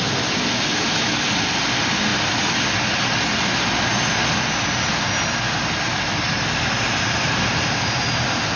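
Gas turbine engines of a modified pulling tractor running steadily, a loud even roar with a faint high whine. It cuts off suddenly near the end.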